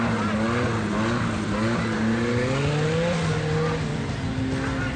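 Off-road buggy's engine revving under load as it climbs a muddy slope. Its pitch rises steadily for a couple of seconds, holds, then falls off about four seconds in.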